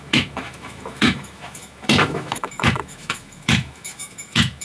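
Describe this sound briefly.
Bread dough being worked and shaped by hand.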